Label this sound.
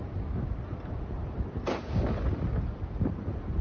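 bench vise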